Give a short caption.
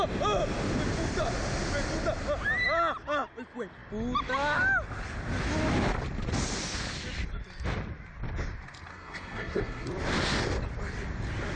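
Wind rushing and buffeting the microphone as the riders are flung up and down on a SlingShot reverse-bungee ride.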